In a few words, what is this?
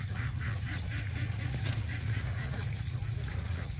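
duck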